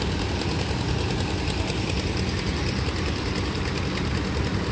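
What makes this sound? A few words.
engine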